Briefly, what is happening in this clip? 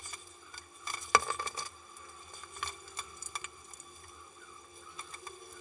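Wet clay squeezed and smeared by hand: soft, irregular crackling and small clicks.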